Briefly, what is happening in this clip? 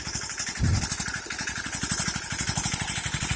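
Mini tractor (two-wheel power tiller) engine running with a fast, even chug while ploughing soil.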